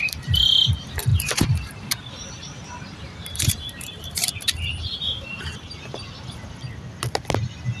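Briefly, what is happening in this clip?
Handling noise of a mobile phone being set down: scattered rubs, clicks and knocks against the microphone.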